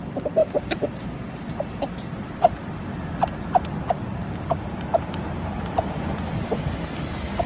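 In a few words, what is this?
rooster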